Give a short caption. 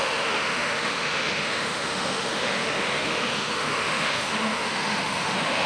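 Super stock pulling tractor, a green John Deere, running its turbocharged engine flat out under load while dragging a weight-transfer sled, a loud steady engine noise.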